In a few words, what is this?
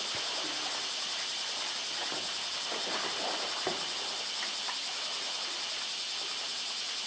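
cicada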